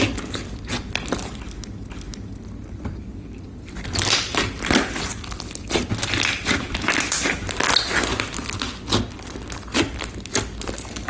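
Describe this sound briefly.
Hands squeezing, kneading and stretching sticky slime mixed with makeup and beads. It gives streams of small sharp pops and clicks in bursts, with quieter stretches between.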